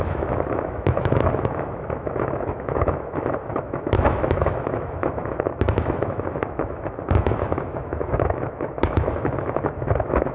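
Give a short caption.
Aerial firework shells bursting.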